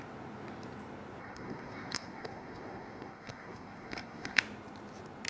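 A few scattered small clicks from handling a baitcasting reel and its spool, over a steady hiss.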